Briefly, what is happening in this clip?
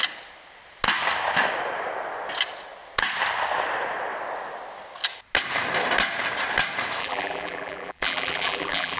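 Gunfire from long guns. First come single shots, each trailing off in a long echo.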